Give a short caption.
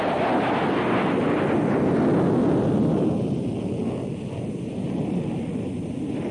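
Jet noise from a fighter aircraft in display flight.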